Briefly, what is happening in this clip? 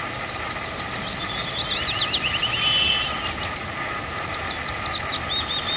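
A songbird singing two phrases of quick, high, down-slurred notes.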